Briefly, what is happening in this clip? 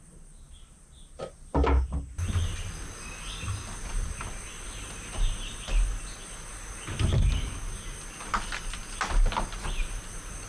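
Outdoor insect chorus, a steady high-pitched trilling, with scattered short chirps.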